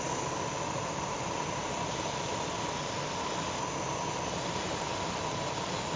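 Giant gas burner's flame rushing at full power while an air blower drives powdered iron into it, the iron burning as a fountain of sparks: a loud, steady rushing noise with a thin high whine in it.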